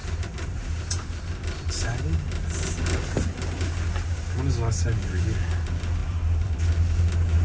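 Gondola cabin riding along the haul rope, heard from inside: a steady low hum and rumble, with a few short clicks and rattles around the middle as it passes a lift tower.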